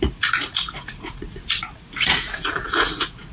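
Close-up eating sounds of raw geoduck siphon being bitten and chewed: a string of short, wet mouth clicks, with a longer noisy wet sound about two seconds in.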